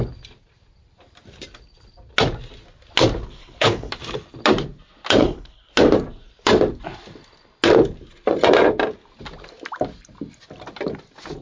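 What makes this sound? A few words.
bamboo splitting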